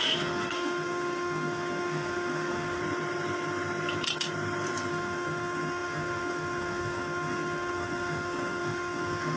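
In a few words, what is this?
spatula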